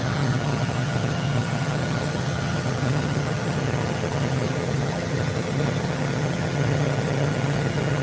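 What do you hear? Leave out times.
Generac 25 kW standby generator's Fiat propane engine running at a steady, even speed, a constant low drone with a steady pitch.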